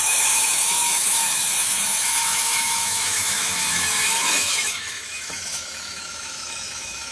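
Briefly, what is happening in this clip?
Handheld electric circular saw running and cutting through a thick hardwood slab, a steady high whine over the noise of the blade in the wood.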